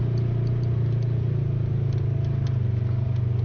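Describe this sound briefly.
Off-road vehicle engine running at a steady, even speed, with scattered light clicks and rattles over it.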